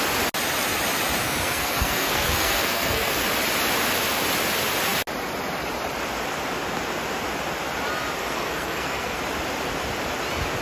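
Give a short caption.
Swollen, muddy Indus River in flood, its fast water making a steady rushing noise, with gusts of wind buffeting the microphone.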